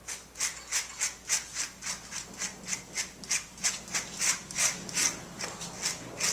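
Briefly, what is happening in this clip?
A slicker brush being stroked briskly through a dog's long, dirty coat, working dry cleaning powder through the hair to lift out the dirt.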